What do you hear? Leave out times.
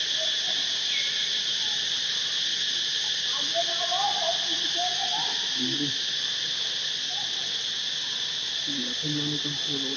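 Steady, high-pitched chorus of insects.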